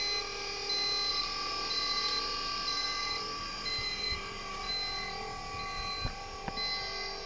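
Hydraulic pump and motor of a roadshow truck running with a steady hum as its folding aluminium steps are lowered, while a warning buzzer beeps about once a second. Two short knocks about three-quarters of the way through.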